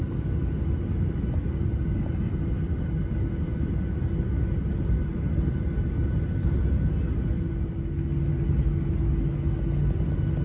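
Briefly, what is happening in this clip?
Aircraft cabin noise in a Boeing 737-800: a steady low rumble with a faint hum.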